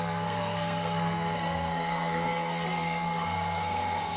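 Optical lens edger grinding a spectacle lens under a water spray: a loud, steady whine of several held tones from the spinning grinding wheel and its motor, over a low hum.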